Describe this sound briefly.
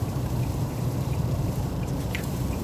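Steady drone of a car driving through a sandstorm, heard from inside the cabin: engine and road noise with wind buffeting.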